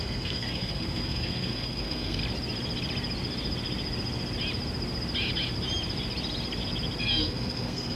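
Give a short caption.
Outdoor waterhole ambience: a steady high-pitched insect drone.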